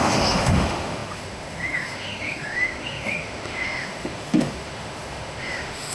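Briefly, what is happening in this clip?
Murmur of a seated outdoor crowd.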